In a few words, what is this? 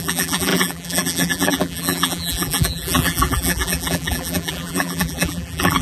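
wood scraping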